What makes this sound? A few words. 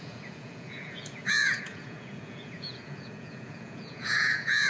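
crow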